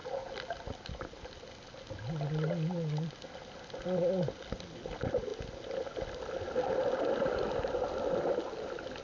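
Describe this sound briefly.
Sea water churning and splashing around the boat, over a steady low hum.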